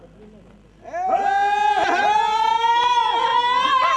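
A high sung voice starts about a second in and holds one long note whose pitch slowly rises, in the manner of an Amazigh izli (izlan) sung call. Other voices briefly sound alongside it.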